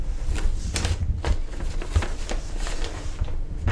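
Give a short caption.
Sheets of paper rustling and crinkling as pages are handled and turned, with scattered light taps and clicks.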